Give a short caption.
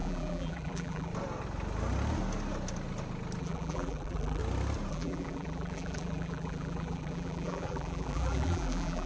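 Sonalika Tiger 26 4WD mini tractor's diesel engine running as the tractor is driven slowly, its note rising and falling several times.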